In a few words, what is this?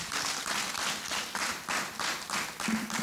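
clapping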